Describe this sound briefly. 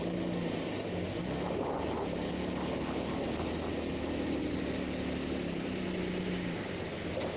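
Jeep Grand Cherokee WJ's engine pulling at low speed along a rough trail, its pitch dipping and rising as the throttle changes.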